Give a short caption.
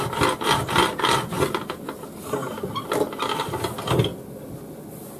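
A rolling pin rolling out egg-noodle dough on a floured counter.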